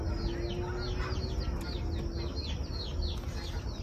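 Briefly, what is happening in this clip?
Small birds chirping in quick, repeated falling notes. A few low, drawn-out pitched calls come over them, and a steady low rumble runs underneath.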